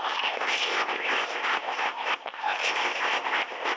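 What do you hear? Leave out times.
Close-up crunching and chewing of a frozen ice roll dipped in passionfruit pulp: a dense run of crackling crunches as the ice breaks between the teeth.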